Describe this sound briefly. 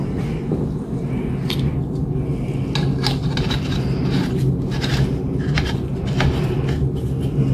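Small clicks and scrapes of tin-plate parts being handled as the steam-jet cap is fitted and screwed onto the sheet-metal boiler can of a Whizzer toy steam turbine.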